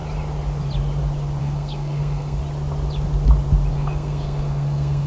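Outdoor ambience: a steady low hum with wind rumbling on the microphone, and short, high, falling chirps repeating every half second to a second.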